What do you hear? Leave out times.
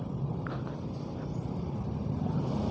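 Motorcycle engine running steadily while being ridden.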